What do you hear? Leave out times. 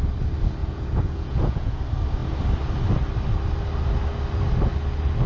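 Wind buffeting the camera microphone while riding a Yamaha Street Rally scooter, a heavy steady rumble, with the scooter's engine running at a steady cruise underneath.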